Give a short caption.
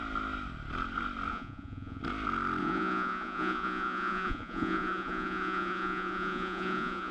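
Yamaha YZ450F dirt bike's single-cylinder four-stroke engine under way, revving up and down with the throttle, with brief dips in pitch a few times.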